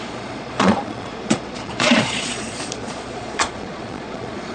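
About five light clicks and knocks, spread a second or so apart, from handling a countertop oven as the gratin dishes are loaded into it.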